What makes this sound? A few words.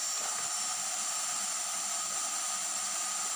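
vacuum cleaner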